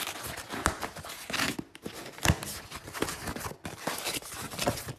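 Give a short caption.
Cardboard parcel being pulled open by hand after its packing tape was cut: tape tearing and cardboard flaps scraping and crinkling.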